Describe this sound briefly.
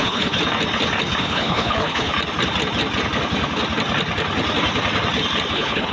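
Engine-driven drum concrete mixer running steadily with a dense mechanical clatter.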